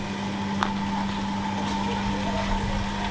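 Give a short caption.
A steady motor hum over a noisy background.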